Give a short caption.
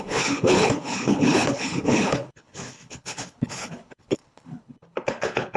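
Hand woodworking: a wooden hand plane shaving thin wooden slats in a series of short strokes.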